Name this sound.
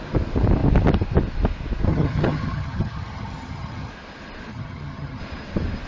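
wind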